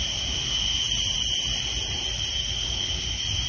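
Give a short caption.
Night insect chorus.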